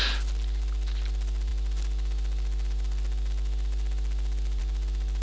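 Steady low electrical hum with a ladder of evenly spaced overtones, unchanging throughout.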